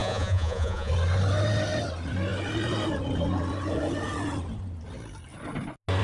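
Truck engine running under load as the truck labours through deep mud, with a steady low hum. The sound fades, cuts out for an instant about five and a half seconds in, then returns louder.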